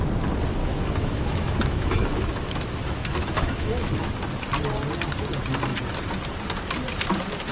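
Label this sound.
thunderstorm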